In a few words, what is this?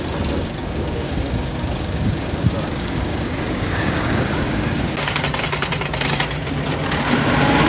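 roller coaster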